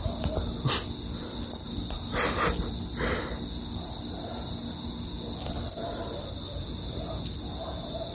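A steady, high trilling chorus of crickets at night, with a few short rustling noises about one second and two and a half seconds in.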